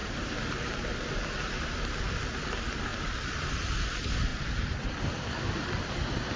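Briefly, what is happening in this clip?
Busy city street in the rain: a steady rumble of traffic with an even hiss of rain and wet road.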